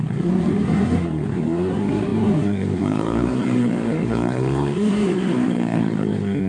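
Honda ADV 150 scooter's single-cylinder engine revved through an aftermarket SKR racing muffler in PCX 160 style. The pitch rises and falls several times as the throttle is opened and released.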